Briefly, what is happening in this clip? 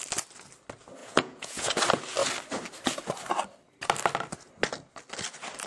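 Crinkling and tearing of wrapping as a sealed trading-card box is opened by hand, with irregular rustling and handling of the box and its cards.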